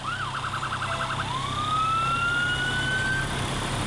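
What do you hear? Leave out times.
Fire truck sirens sounding in passing.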